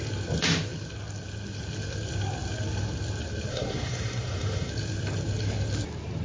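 Tomatoes and onions frying in a lidded pan, a steady gentle sizzle, with one sharp pop about half a second in.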